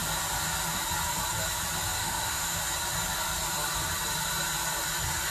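Steam locomotive heard from inside the cab: a steady hiss over a low rumble, with no distinct beat.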